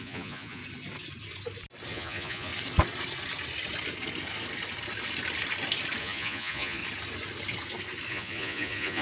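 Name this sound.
hiss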